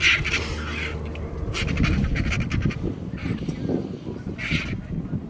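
Vultures squabbling over a carcass: harsh, hissing squawks in about four bursts, the loudest at the start.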